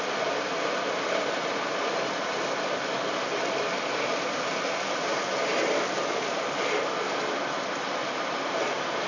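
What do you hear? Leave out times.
Egg and dumpling frying in hot oil in a pan, sizzling steadily.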